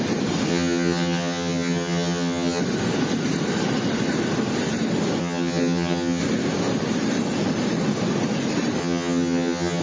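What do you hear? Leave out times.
Container freight train rolling past close by: a loud, steady rumble of steel wheels on the rails as the loaded flat wagons go by, unchanging throughout.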